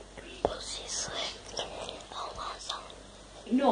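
A young child whispering close to the microphone, with one sharp handling click a little over half a second in; a voiced sound begins near the end.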